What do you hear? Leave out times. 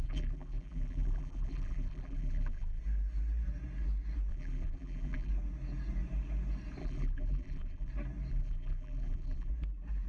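Four-wheel-drive off-road vehicle driving slowly over a rocky dirt trail: its engine runs steadily under a heavy low rumble, with a few sharp knocks from the rough ground.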